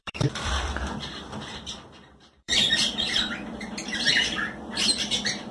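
Small pet birds chirping in a busy, ongoing chatter, which drops out for a moment a little over two seconds in and then resumes.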